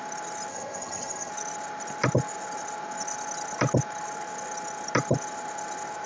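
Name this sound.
clicks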